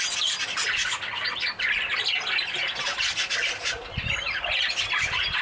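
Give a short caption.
European goldfinches twittering, a continuous stream of short, high chirps and trills.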